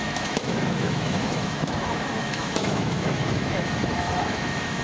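Aerial firework shells bursting: a continuous low rumble of reports and their echoes, with a couple of sharp cracks. Voices murmur faintly in the background.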